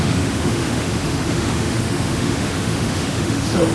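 Steady background hiss and low hum of the hall's room noise, even and unchanging, with one short spoken word near the end.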